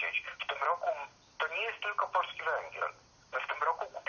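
Only speech: a person talking in phrases with short pauses, heard over a telephone line, so the voice sounds thin and narrow.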